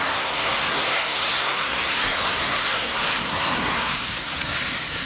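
Compressed gas hissing into an inflatable man-overboard rescue unit as it unfolds from its hard case. The hiss starts suddenly, runs steadily and eases slightly near the end.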